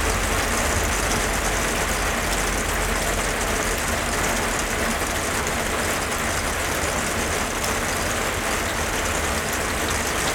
Soundscapes > Nature
ORTF Stereo with 2 x Lewitt LCT540S and Zoom F3 First Autumn Rain in the western algarve on a terrace with corrugated sheet roof, wood ground surrounded by plants and trees in an rural area